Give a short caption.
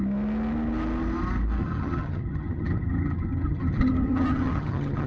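Dirt-track race car's engine running, heard from inside the cockpit, with the revs wavering up and down.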